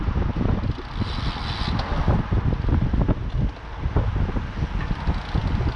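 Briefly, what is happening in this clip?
Heavy wind buffeting on a bike-mounted camera's microphone over the road and tyre noise of a group of road bikes riding together.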